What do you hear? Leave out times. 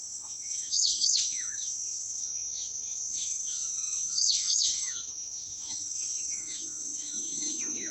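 Steady high-pitched insect drone.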